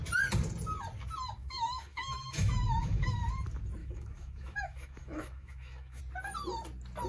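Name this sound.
dog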